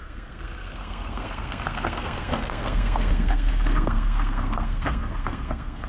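A Renault Sandero Stepway passing close at low speed on a dirt road, its tyres crunching and crackling over grit and gravel over a low engine hum. It swells to its loudest about two and a half to four and a half seconds in, then fades as the car pulls away up the road.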